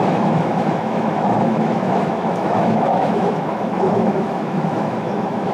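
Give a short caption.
Interior running sound of a JR Kyushu 305 series electric train, heard in its motor car: a steady wheel-and-track rumble broken by short rail-joint clicks.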